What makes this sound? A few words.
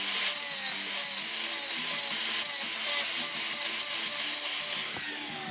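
angle grinder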